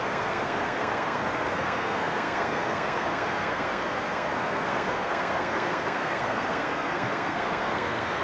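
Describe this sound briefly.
Fast river water rushing steadily over rapids, a constant even wash of noise.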